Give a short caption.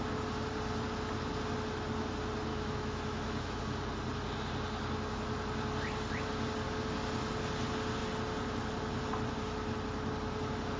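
Fire engine running steadily to drive its water pump, heard from a distance: an even mechanical drone with a constant hum and low rumble.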